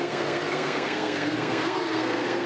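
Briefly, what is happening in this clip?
Several dirt late model race cars' V8 engines running together around the dirt oval, a loud continuous engine sound with pitch rising and falling as the cars lift and accelerate through the corners.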